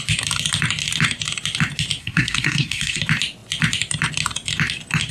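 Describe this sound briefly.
Typing on a Sanction TKL mechanical keyboard with an aluminum plate, lubed and filmed vintage Cherry MX Black linear switches and DCS-profile keycaps.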